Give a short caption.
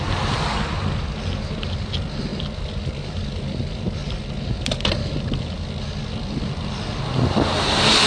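Wind rumbling and buffeting on a bicycle-mounted camera's microphone while riding.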